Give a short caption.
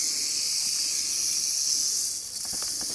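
Timber rattlesnake rattling its tail.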